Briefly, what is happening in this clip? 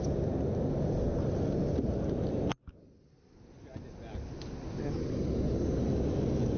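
Boat's outboard motor running steadily at low speed, holding the boat against the river current.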